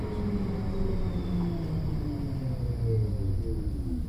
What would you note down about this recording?
Tram 4 between Porte de Hal and Gare du Midi, Polish or Russian people speaking.